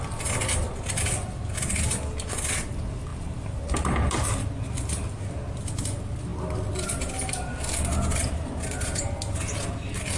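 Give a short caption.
A kitchen knife cutting through a bitter gourd held in the hand.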